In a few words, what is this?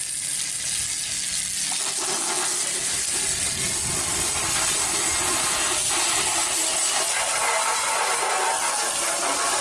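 hose spray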